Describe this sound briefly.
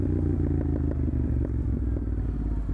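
Yamaha FZ-07's parallel-twin engine through a Leo Vince full exhaust while riding, very loud. The revs climb and fall through the gears.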